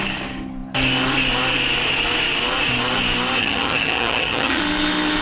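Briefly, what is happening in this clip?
Personal bullet-style blender running with its jar pressed down, grinding thick curry paste.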